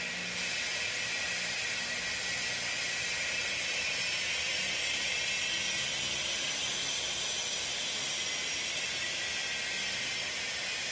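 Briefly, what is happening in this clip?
A Lancair's 750 hp turboprop engine running on the ground, a steady turbine whine over the propeller.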